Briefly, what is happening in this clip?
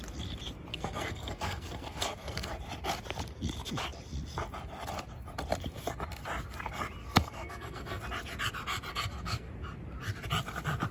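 American bully dog panting hard while gnawing on a wooden plank, with a few sharp clicks of teeth on the wood.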